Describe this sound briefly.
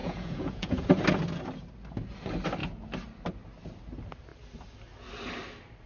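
Scattered knocks and clunks of shop work heard from inside a sprayer cab.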